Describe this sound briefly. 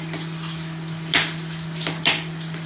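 A small kitchen knife peeling a potato over a plastic cutting board.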